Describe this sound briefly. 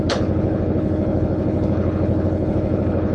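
Train cab at a standstill.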